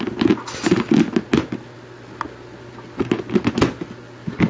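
Plastic storage bin lid handled by hand: a run of clacks and knocks, pausing in the middle, then starting again.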